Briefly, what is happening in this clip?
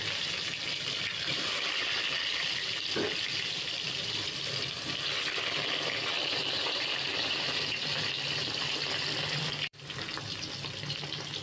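Hot oil sizzling steadily in a wok as pieces are deep-fried.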